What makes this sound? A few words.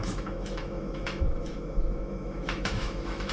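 hand blender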